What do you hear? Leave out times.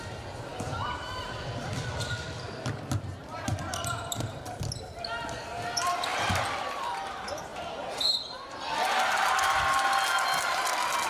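Live basketball game sound in a gym: a ball bouncing and knocking on the hardwood floor amid players' and spectators' voices.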